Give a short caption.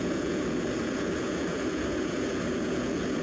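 Kobelco SK200 hydraulic excavator's diesel engine running steadily, a loud even drone with no revving up or down.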